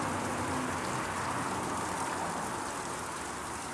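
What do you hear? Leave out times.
Small waterfall splashing down a rock face onto stones and leaves.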